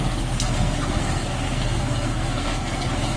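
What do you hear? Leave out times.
Truck engine idling steadily, with a faint click or two.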